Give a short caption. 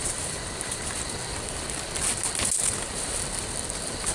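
Footsteps and shifting rubber boots on dry bamboo leaves and twigs: faint, irregular crackles and rustles, in a few short clusters.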